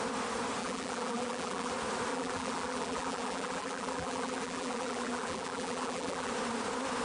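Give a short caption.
Dense, steady buzzing hum of a large honeybee swarm flying around and crowding onto a wooden Langstroth hive box as it moves in.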